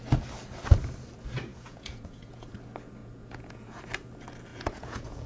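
Cardboard trading-card hobby box being handled and opened: a few sharp knocks and taps, the loudest about a second in, then lighter ticks, over a steady low hum.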